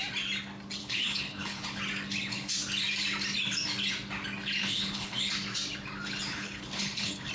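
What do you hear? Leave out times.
Budgerigars chattering.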